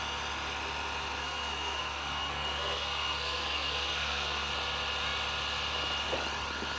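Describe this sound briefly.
A vehicle's engine idling steadily, heard from inside the cab, with a thin high whine above the hum.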